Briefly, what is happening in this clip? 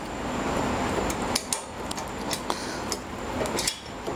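Metallic clicking and clanking of a wrench working the bolts that fasten a caster wheel to a steel router-table stand, in a cramped spot, with several short pauses.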